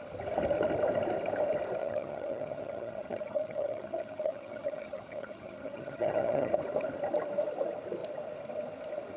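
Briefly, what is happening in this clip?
Scuba regulator breathing heard underwater.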